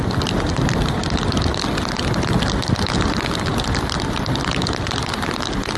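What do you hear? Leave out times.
Outdoor wind on the camera microphone: a steady rumble with dense crackling throughout.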